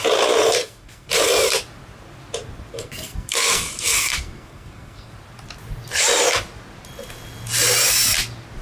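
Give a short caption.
Cordless drill-driver running in about seven short bursts, backing out the screws that hold the sheet-metal cover on a mini welding machine.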